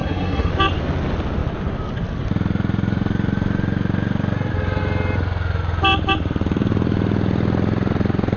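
Motorcycle engine running steadily while riding. A short horn toot sounds about half a second in, and a quick double toot comes about six seconds in.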